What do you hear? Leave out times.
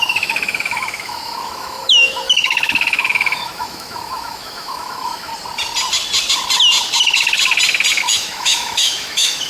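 Birds calling in woodland.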